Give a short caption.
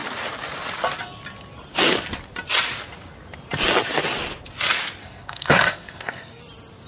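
Shovel digging into a mound of loose soil.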